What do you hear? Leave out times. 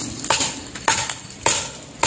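Wood being chopped by hand with a blade.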